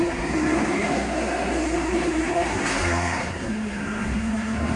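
Wheeled feller buncher's saw head and engine running with a steady whine that slides down in pitch about three seconds in, with a brief rush of noise, as the saw bites into a tree trunk.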